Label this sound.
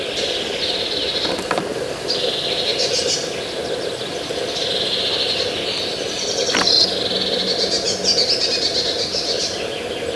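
bird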